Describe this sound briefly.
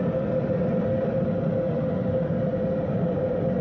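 High-pressure propane burner running steadily under a large boil pot: a loud, constant rushing noise with a steady hum in it.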